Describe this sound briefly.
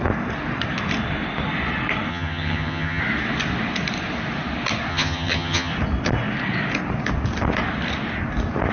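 Handling noise from a GoPro action camera on its mount being held and turned in the hand.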